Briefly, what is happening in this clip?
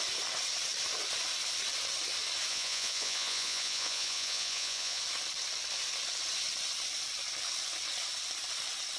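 Small whole river fish hitting hot oil in a metal karahi.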